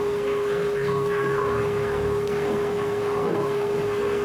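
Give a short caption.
A steady, unchanging tone, like a hum or whine of one pitch.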